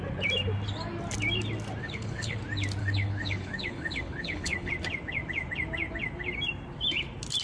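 A songbird singing: a few chirps, then a long run of quick, repeated down-slurred notes, about four or five a second, then more chirps. A sharp click near the end is the loudest moment.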